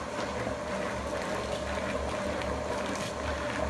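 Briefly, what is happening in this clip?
An 8 lb vertical food cutter-mixer running steadily, its motor humming as the blades chop meat into a paste in the stainless-steel bowl.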